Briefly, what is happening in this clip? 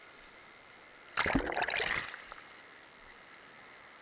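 Surf washing over and around a camera at water level.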